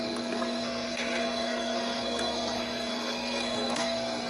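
Caynel vertical electric juicer's motor running with a steady hum as it presses oranges, with a single knock about four seconds in as a hand comes down on the top of its feed chute.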